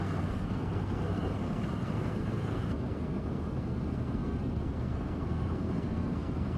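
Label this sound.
car interior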